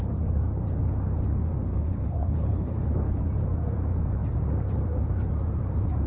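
A steady low rumble of outdoor background noise, even throughout, with faint light ticking high above it.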